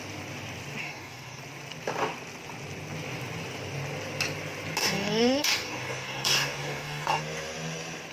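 A metal spatula scraping and knocking against a wok while stirring squid pieces into frying spice paste, over a soft sizzle. The clanks come irregularly, most of them in the second half.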